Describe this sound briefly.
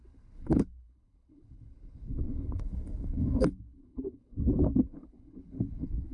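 Muffled water sound picked up by a camera held underwater: a dense low rumble of water moving over the camera.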